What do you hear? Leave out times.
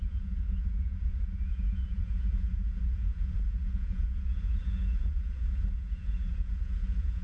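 Steady low rumble of a velomobile riding at speed: tyre noise on asphalt and wind over the fairing, with no engine.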